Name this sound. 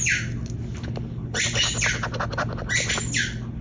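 puppy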